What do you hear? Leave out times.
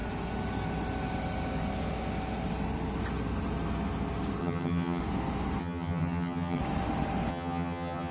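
Mobile crane's diesel engine running steadily while it hoists a curved steel tank shell plate, with a steady whine over the low engine hum.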